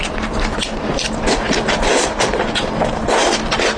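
Close-miked chewing and biting of food: a run of short, wet, crisp mouth clicks and crunches, with a longer, noisier burst about three seconds in.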